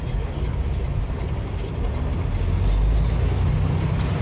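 Semi-truck's diesel engine running, a low steady rumble heard inside the cab that swells a little about three seconds in, with heavy rain hissing and pattering on the windshield.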